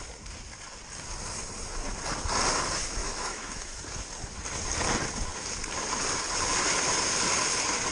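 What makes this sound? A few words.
skis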